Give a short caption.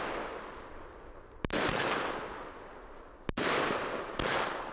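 A Blackboxx Ultra Violet 13-shot consumer firework battery (cake) firing.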